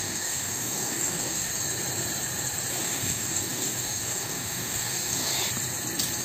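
A faint steady hiss, with a few soft scraping strokes of a hand vegetable peeler taking the skin off a shark fin gourd in the second half.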